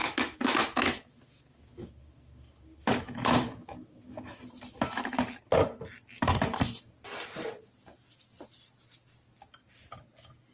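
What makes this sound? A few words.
coffee maker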